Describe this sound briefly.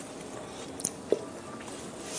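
Scrambled eggs sizzling faintly in oil in a stainless steel pan, while a metal spatula scrapes and clinks against the pan a few times.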